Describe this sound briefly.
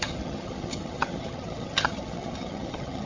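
Scattered sharp clicks of small hair-clipper parts and tools being handled while the clipper is taken apart, about seven in all.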